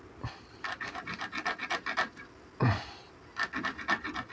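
Worn serrated edge of an old diving knife sawing across a thin line, in two runs of quick rasping strokes with a pause between, and one louder sound about three seconds in. The worn serrations catch and fray the line rather than cut it.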